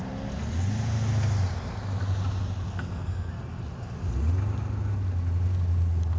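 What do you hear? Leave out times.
Corvette V8 engine running hard through an autocross course.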